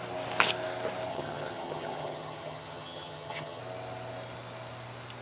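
Night insects trilling steadily at one high, continuous pitch, with a single sharp click about half a second in.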